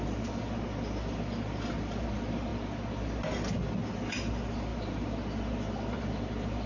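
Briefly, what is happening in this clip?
Kitchen clatter as a cook handles containers and utensils on the counter.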